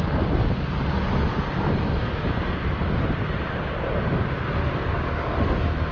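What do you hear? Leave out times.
Wind buffeting the microphone while riding through city traffic, with vehicle engines and road noise underneath.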